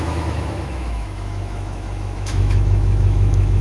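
BMW M850i's 4.4-litre twin-turbo V8 idling, its low hum getting louder about two and a half seconds in.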